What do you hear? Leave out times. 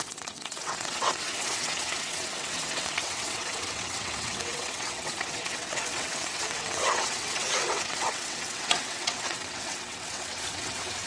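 Tomato paste sizzling as it fries in oil in a frying pan, stirred with a metal spoon that scrapes and taps against the pan.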